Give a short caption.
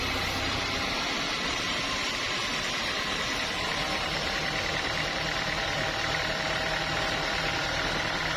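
Band sawmill machinery running steadily.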